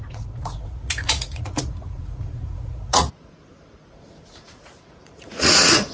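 Scattered light clicks over a low steady hum that cuts off abruptly about three seconds in; near the end a short, loud whoosh of noise lasting about half a second.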